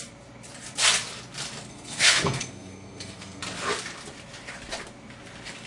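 Kitchen handling noises at a counter: a few short, noisy rustles and knocks as food and things are handled, the two loudest about a half and one and a half seconds in, then softer ones.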